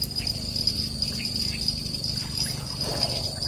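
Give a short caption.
Insects chirring in a steady high-pitched drone, with scattered clicks and rustles over it.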